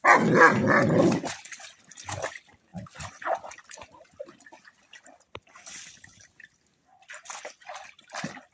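Polish Tatra Sheepdog barking loudly for about a second near the start, then scattered splashing and sloshing as it paws and wades through shallow pond water.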